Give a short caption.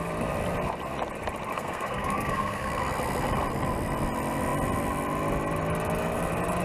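Two-stroke engine of an old moped running under way, heard from on the bike. Its pitch climbs and drops several times as it speeds up and eases off.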